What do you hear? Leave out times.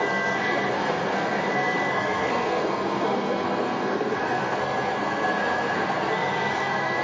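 Aérospatiale Alouette II SA318C helicopter in flight, heard from inside its cabin: the Turbomeca Astazou turboshaft's steady high whine over the constant rush of rotor and airflow noise.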